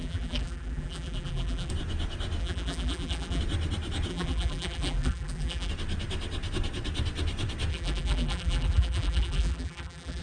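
Felt-tip marker colouring on paper: faint, quick back-and-forth scribbling strokes in runs, with brief pauses about half a second in and about four and a half seconds in, stopping shortly before the end. A low steady hum lies underneath.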